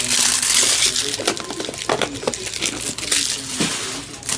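Plastic wrappers of trading card boxes and packs crinkling and tearing as they are ripped open, with irregular sharp crackles and clicks.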